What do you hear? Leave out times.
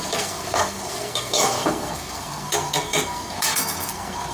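Sliced okra frying in oil in a pot on a gas stove, sizzling steadily.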